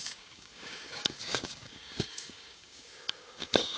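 Footsteps crunching through dry leaf litter and brush, with irregular crackles and twig snaps.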